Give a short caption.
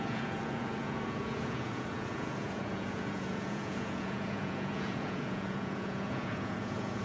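Automatic baler running: a steady machine hum with a low drone, and a few short clicks and squeaks over it.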